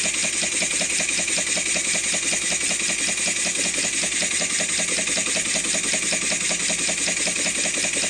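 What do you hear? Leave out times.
Small brass overhead-crank model steam engine running steadily on compressed air. It makes a rapid, even chuff of exhaust puffs over a constant hiss.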